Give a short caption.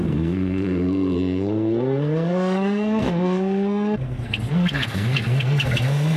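Rally car engines revving hard through the gears on a gravel stage, the pitch climbing and falling back at each gear change, with gravel noise from the tyres. Several cars go past in turn.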